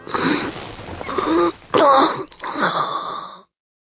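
A man's voice making sleep sounds: four short snores and grunts spaced across a few seconds. The sound then cuts off to silence shortly before the end.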